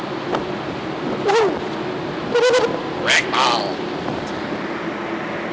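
Steady hum of ship's machinery under an even rushing noise, broken three times by short bursts of a man's voice.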